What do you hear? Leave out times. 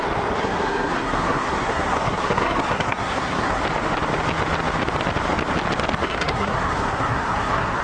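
BMW 325i E36 with its 2.5-litre straight-six driving through a road tunnel alongside the car recording, a loud steady roar of engine, tyre and wind noise echoing off the tunnel walls, the engine note shifting slightly in pitch.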